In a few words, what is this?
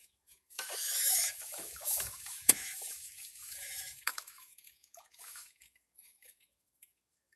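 splashing water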